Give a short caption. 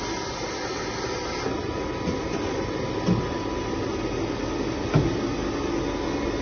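Steady electric machinery hum of a powered-up Polar 115 ED paper guillotine running idle.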